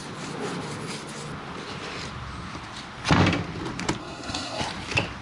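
Handling noise of a new split seal being worked onto a steel hydraulic cylinder piston, with one sharp knock a little past halfway and two fainter clicks after it.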